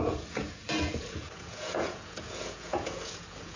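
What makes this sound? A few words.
frying meat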